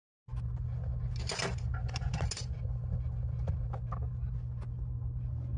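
Small metallic clinks and taps of brass plumbing fittings being handled under a sink, a few scattered sharp clicks over a steady low hum.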